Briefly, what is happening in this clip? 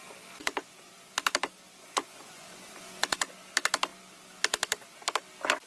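Irregular light taps and clicks, often in quick clusters of several, over a faint steady hum.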